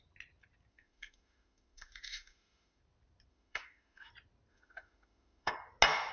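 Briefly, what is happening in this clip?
Eggs cracked one at a time against a glass bowl.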